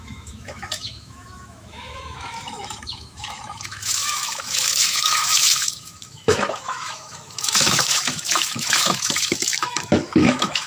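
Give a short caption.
Water poured from a plastic dipper into a plastic bottle, splashing and gurgling in three separate pours after a quieter start with a few drips.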